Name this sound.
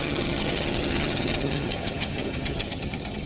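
moped engine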